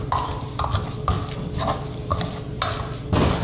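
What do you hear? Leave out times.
Boiled potatoes being mashed by hand in a bowl.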